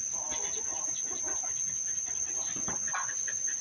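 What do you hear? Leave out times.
Steady, high-pitched insect drone, typical of crickets, with scattered fainter bird calls.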